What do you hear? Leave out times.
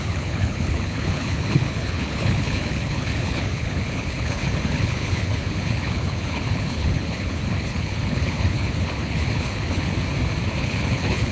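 Muddy flash-flood torrent rushing steadily past, a loud, unbroken noise of fast floodwater.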